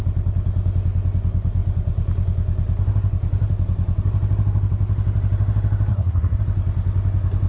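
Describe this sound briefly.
Honda Rebel 500's parallel-twin engine starting.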